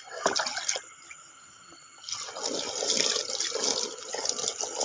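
Water poured from a plastic scoop splashing over a large snakehead fish as it is rinsed by hand, with a few wet clicks and slaps before the pouring gets going about two seconds in.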